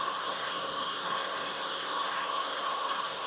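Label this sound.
air tool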